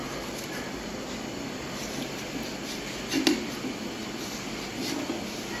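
Steady low room hum with faint sounds of a knife cutting through rigidized ceramic fiber blanket, and one small sharp click about three seconds in.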